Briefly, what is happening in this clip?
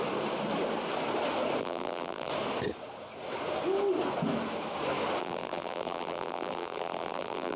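Steady rush of running, splashing water.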